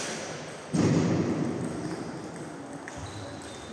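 Table tennis ball strikes and bounces during play, with a loud thud about a second in and a short ringing ping of the ball near the end.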